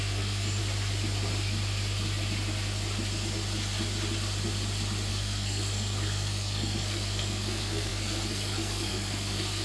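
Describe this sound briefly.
Steady low hum of an aquarium air pump, with the constant watery bubbling of air-driven sponge filters in the tank.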